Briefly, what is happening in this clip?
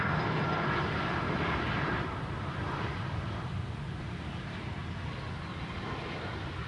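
A jet airliner's engines passing by on the runway.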